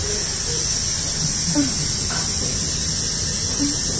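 Steady hiss of background noise with a low rumble underneath, and a few faint distant voice fragments about one and a half and three and a half seconds in.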